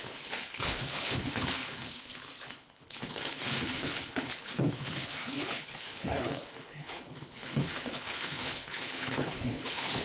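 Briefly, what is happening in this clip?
Black plastic wrapping film crinkling and rustling in repeated irregular bursts as it is pulled and torn off a cardboard box.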